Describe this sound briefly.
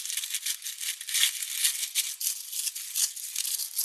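Leaves of a head of curly green-leaf lettuce crinkling and snapping as they are pulled apart by hand.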